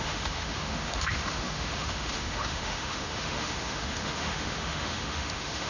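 Rain falling on standing floodwater: a low, even wash of water noise with scattered small drip-like ticks and one sharper tick about a second in.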